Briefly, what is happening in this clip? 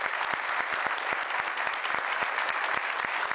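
Large audience applauding, many hands clapping densely. It breaks out suddenly and holds steady throughout.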